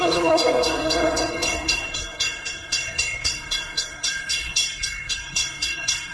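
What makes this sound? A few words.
bell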